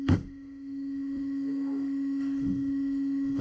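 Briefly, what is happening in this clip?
Electric unicycle's hub motor giving a steady hum as it rolls slowly over a shop doorway threshold.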